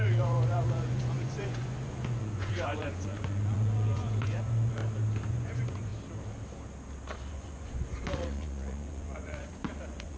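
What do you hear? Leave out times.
A few sharp thuds of a basketball on an outdoor asphalt court.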